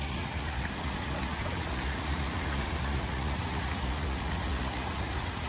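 Steady low rumble and hiss of wind buffeting a phone microphone outdoors, with no distinct calls or events standing out.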